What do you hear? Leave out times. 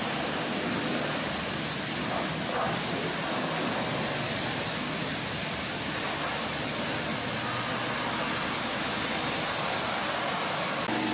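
High-pressure water spray washing down a tracked excavator, a steady hiss of water with a continuous engine hum underneath.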